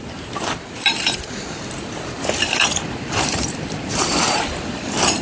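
Loose beach debris of broken glass, pottery and stones clinking and scraping against each other in a string of irregular clatters as it is moved.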